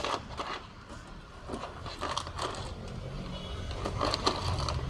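A key scraping and clicking as it is worked in the lock of an electric bicycle's floor deck, to open the battery compartment beneath. A steady low rumble runs underneath, a little louder near the end.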